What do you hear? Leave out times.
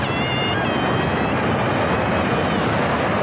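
Sea surf breaking and washing up onto a sandy beach at close range, a steady rush of water.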